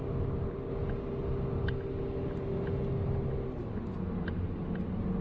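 In-cabin sound of a 2011 Audi TT Quattro's 2.0 TFSI (EA888) turbocharged four-cylinder engine running at a held steady speed in second gear, with road noise, during a logged test run. The engine note shifts about three and a half seconds in.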